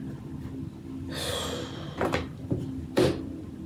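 A woman's long, soft breathy exhale about a second in, then a single sharp tap about three seconds in, over a faint steady hum.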